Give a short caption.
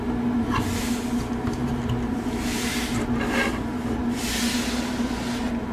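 Articulated robot-dog toy figures being handled and shifted on a table: repeated brushing swishes and a few light clicks as they are moved and set down, over a steady electrical hum.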